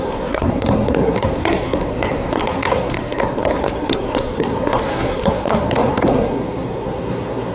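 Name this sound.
utensil taps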